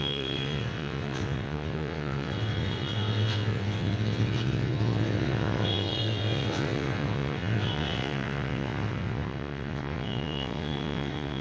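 Busy street traffic: motorcycle and car engines running in a steady hum, with several short high-pitched horn beeps spread through.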